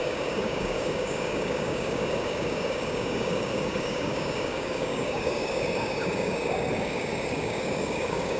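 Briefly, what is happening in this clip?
Jetboil Zip camping stove's gas burner running with a steady hiss, heating water that is not yet at the boil.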